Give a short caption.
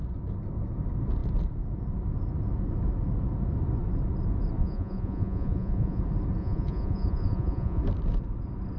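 A car on the move: a steady low road and engine rumble.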